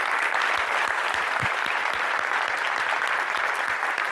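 Audience applauding, many hands clapping at once, thinning a little toward the end.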